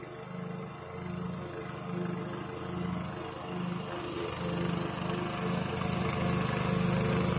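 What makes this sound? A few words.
lawn mower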